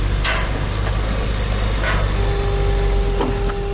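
Yangwang U8 electric SUV crawling over a steel arch-bridge hump under hill assist, its electric motors driving the wheels with no pedal input: a low steady hum with a few faint clicks. A steady whine comes in about two and a half seconds in.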